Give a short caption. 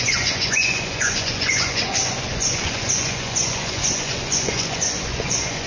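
A bird calling.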